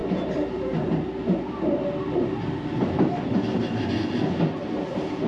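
Seibu 001 series Laview limited express running on the approach to a station, heard from inside the car: a steady running noise of wheels on rails with short wavering tones. It cuts off suddenly near the end.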